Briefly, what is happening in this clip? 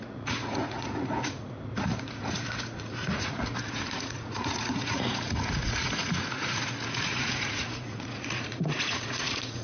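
Reflective bubble-foil insulation crinkling and rubbing against the walls of a plastic battery box as a wrapped battery is pushed snugly down into it, with a few sharp clicks and knocks.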